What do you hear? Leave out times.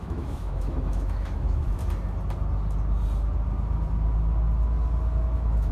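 Interior of a moving public bus: loud, steady low engine and road rumble with a faint whine.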